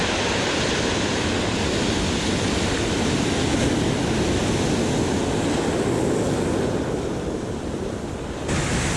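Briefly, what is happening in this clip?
Ocean surf breaking and washing over shoreline rocks, with wind buffeting the microphone.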